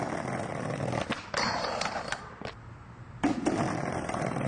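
Skateboard wheels rolling on pavement with several sharp clacks of the board, dropping away for a moment near the middle before loud rolling comes back.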